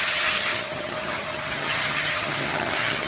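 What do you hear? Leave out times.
Pet grooming blow dryer blowing air through its hose: a loud, steady rush of air with a whining tone.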